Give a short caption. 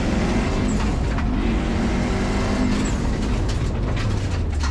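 Subaru WRX rally car's engine under hard driving, its pitch falling and rising as the driver eases off and accelerates again, over a steady rush of tyre and gravel noise from the dirt course.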